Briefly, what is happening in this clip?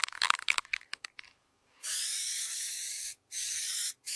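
Aerosol spray adhesive hissing from the can in repeated short bursts onto fabric.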